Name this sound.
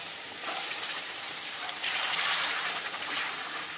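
frying pan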